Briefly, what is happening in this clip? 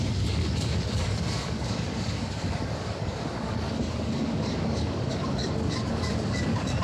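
Freight cars of a manifest train rolling past at close range: a steady heavy rumble of steel wheels on rail, with scattered clicks.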